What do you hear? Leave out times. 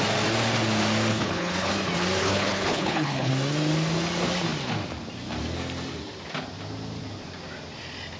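Toyota 80-series Land Cruiser engine revving repeatedly, its pitch climbing in steps and dropping back, as it works over a slippery trail.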